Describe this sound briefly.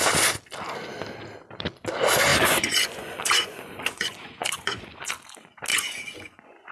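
Spicy instant noodles slurped and chewed close to a clip-on microphone, in a string of separate slurps and chewing sounds.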